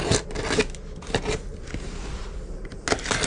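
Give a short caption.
Packaging being handled.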